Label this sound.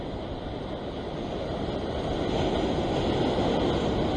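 ocean waves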